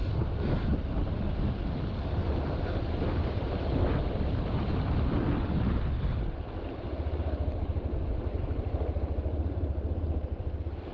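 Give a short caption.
Honda Hornet 2.0 motorcycle's single-cylinder engine running at low speed as the bike rides over a rocky track flooded with flowing meltwater, tyres splashing and churning through the water, with wind on the microphone.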